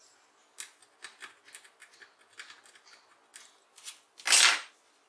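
Small irregular clicks and taps of metal tweezers and a tester probe against an LED TV backlight strip, then one louder, short clatter about four and a half seconds in as the tweezers are put down on the table.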